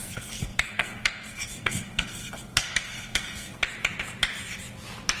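Chalk writing on a blackboard: an irregular run of sharp taps and short scratches, several a second, as the letters go down, over a steady low hum.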